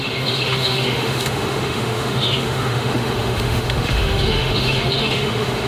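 Honeybees buzzing in a steady hum around an opened hive as its frames are worked, with a few short bird chirps over it.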